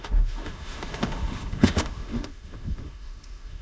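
A few sharp knocks and clicks in the first half, then steady rain outdoors with birds chirping faintly.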